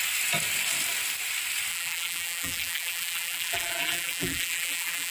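Boiled artichokes dressed with olive oil sizzling on a hot stovetop griddle: a steady hiss, with a few soft knocks of a metal spatula against the pan as the pieces are set down.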